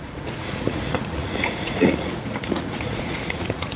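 Two people biting into and chewing frosted Pop-Tart toaster pastry: faint, scattered crunching and mouth noises.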